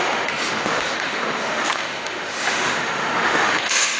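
Ice hockey in play: sharp clacks of sticks and puck, several in the first two seconds and another near the end, over skates scraping on the ice and the rink's background noise.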